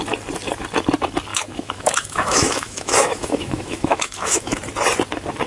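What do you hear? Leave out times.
Close-miked eating of sauced fried chicken wings.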